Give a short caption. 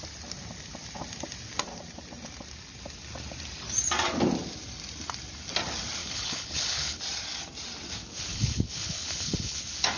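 Sliced vegetables sizzling in oil in a sauté pan on a gas grill's side burner.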